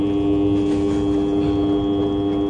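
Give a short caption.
Small bench metal lathe running with a steady motor hum, spinning a scooter clutch drum while the tool skims the drum's worn inner surface.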